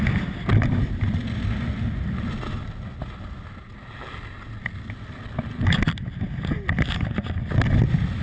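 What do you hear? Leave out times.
Skis running fast over groomed snow.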